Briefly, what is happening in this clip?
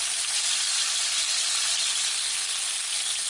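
Chicken thighs sizzling skin side down in hot olive oil in a frying pan, a steady hiss. It swells louder a few times as more thighs are laid into the oil.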